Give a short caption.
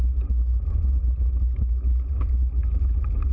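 Steady, loud low rumble of wind buffeting a bike-mounted action camera's microphone as a mountain bike rolls along a dirt trail, with a few brief knocks of the bike rattling over the ground.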